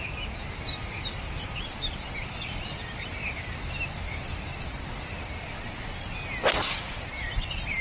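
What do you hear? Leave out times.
A golf iron strikes the ball from the fairway.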